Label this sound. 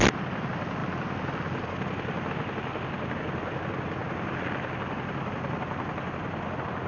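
helicopter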